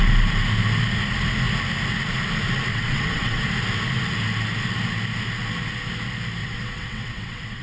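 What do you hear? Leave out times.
Wind rush and engine drone of a Cessna 172RG Cutlass in flight, heard from a camera mounted on its tail.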